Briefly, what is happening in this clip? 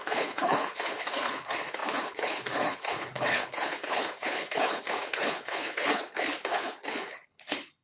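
A knife knocking and scraping inside a clear plastic vegetable-chopper bowl, tapping chopped onion out onto a steel plate.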